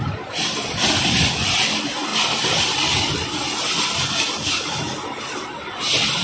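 Clear plastic wrapping crinkling and rustling as a boot is pulled out of it, in one long spell and then a shorter one about five and a half seconds in.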